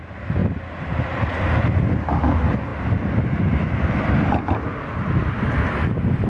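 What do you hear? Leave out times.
A car driving past.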